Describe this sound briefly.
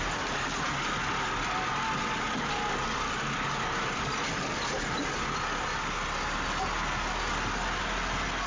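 Diesel engine of a red farm tractor with a front loader, running steadily under load as heard from the driver's seat.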